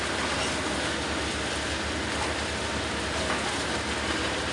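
Heavy excavator running steadily under load as it works into the concrete rubble of a collapsed building, its diesel engine rumbling with a pulsing beat and a few faint knocks of debris.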